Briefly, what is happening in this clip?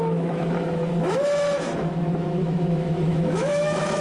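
Formula Renault 3.5 single-seaters' Zytek V8 engines running as the cars pull away down the pit lane one after another. Several engine notes overlap, mostly holding a steady pitch, with brief dips and rises in revs.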